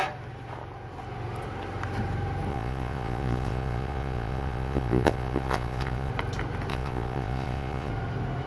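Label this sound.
pouring milk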